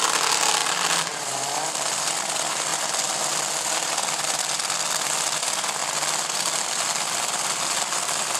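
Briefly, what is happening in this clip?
Drag racing engines idling with a rough, clattering run, steady throughout.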